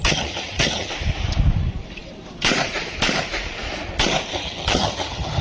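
Six pistol shots fired as three quick pairs, each pair about half a second apart, with short echoing tails off the range.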